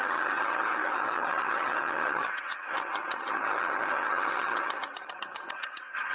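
Steady rushing noise of a running forge, with a run of sharp metallic taps about four and a half seconds in as a red-hot half gear is hammered straight on an anvil.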